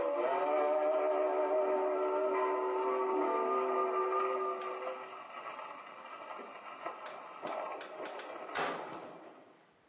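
Victrola VV 8-4 acoustic phonograph playing a 78 rpm record: a held chord sounds for about five seconds and then fades away, leaving surface crackle and clicks, with one sharp click near the end.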